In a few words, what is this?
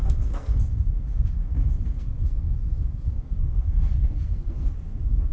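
hand tools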